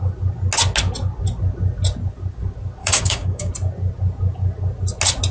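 A 2-gram micro servo moving the added aileron in three short bursts of clicking, about two seconds apart, as it is switched between its centre and end positions.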